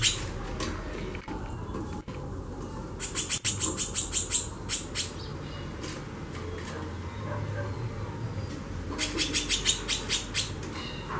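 Female white-bellied seedeater (chorão, Sporophila leucoptera) giving its rapid chattering call ('xaxando'): three bursts of quick, high, evenly repeated notes, about six a second, one at the start, one around three and a half seconds in and one around nine and a half seconds in.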